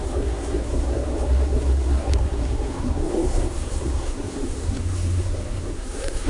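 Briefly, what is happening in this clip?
A steady low background rumble, with faint irregular sounds above it that could be distant voices.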